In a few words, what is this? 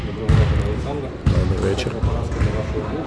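thump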